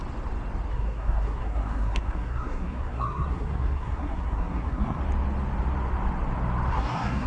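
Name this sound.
traffic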